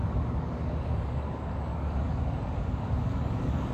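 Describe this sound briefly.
Heavy trucks passing on a highway, one after another.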